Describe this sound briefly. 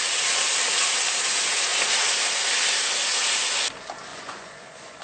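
Onion and garlic frying in oil in a steel frying pan.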